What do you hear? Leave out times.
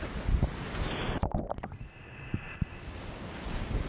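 Whitewater rapid rushing loud and close around a kayak, buffeting the microphone.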